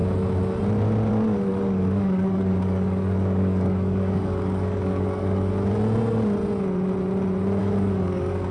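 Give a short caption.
Quadcopter's brushless motors and 6x3-inch carbon propellers whining through the onboard camera, the pitch wavering up and down with throttle changes. The owner finds these low-pitch props give too little thrust for the 900-gram frame.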